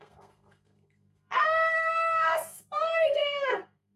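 A woman's playful, high-pitched drawn-out scream, 'Aaah!', then a second shrieked cry that falls in pitch at its end, acting out the family's fright at the spider in a read-aloud.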